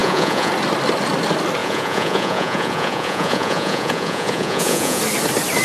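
Gauge one live steam model train running past, its long rake of coaches rolling by with a steady, dense rattle of wheels on the track. A brief chirp comes near the end.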